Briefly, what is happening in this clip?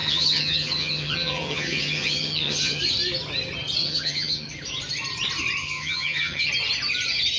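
Several caged white-rumped shamas (murai batu) singing at once, a dense, unbroken tangle of rapid whistles and chirps, over a low steady hum.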